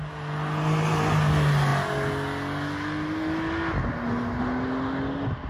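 A car's engine roaring as it accelerates hard past and away. Its note climbs, drops at a gear change about three and a half seconds in, then climbs again until the sound cuts off suddenly near the end.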